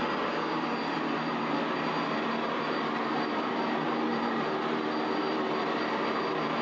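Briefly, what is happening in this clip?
Sanitaire SC679J commercial upright vacuum cleaner running steadily as it is pushed over carpet, its Vibra-Groomer II brush roll sweeping the pile. The motor gives a steady hum with a thin high whine.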